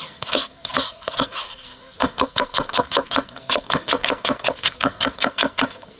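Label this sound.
rooster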